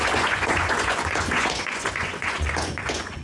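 Lecture audience applauding, dying away near the end.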